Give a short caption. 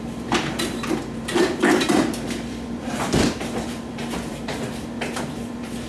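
Kitchen knocks and clunks from a cupboard door and a cooking pot being handled.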